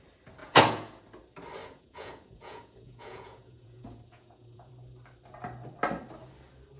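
A sharp knock, then several short scraping, rustling handling noises as the overlock's foot controller and cord are moved about on the table. From a little before halfway a faint, steady low hum sets in while the controller is pressed, and another knock comes near the end.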